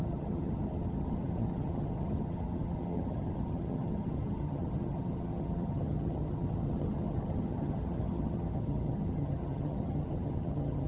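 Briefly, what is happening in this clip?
Steady low road and engine noise of a car driving along a paved road, with no sudden events.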